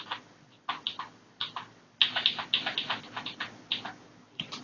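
Computer keyboard typing: irregular runs of key clicks, quickest through the middle and thinning out toward the end.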